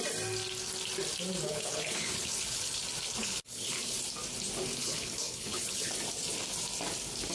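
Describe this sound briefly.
Steady sizzling hiss of pancit (noodles, cabbage and carrots) stir-frying in a wok as it is tossed.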